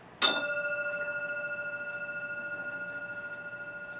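A bell struck once about half a second in, then ringing on with a long, slowly fading tone that wavers slightly. It is the consecration bell rung at the elevation of the chalice.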